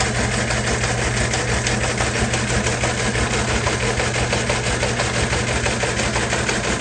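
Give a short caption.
Teletype Model 15 page printer clattering steadily as it prints incoming radioteletype text, its motor running underneath.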